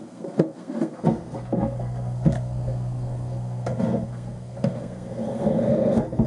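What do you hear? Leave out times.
A knife cutting the packing tape on a cardboard box, with repeated taps, scrapes and clicks of the blade and cardboard.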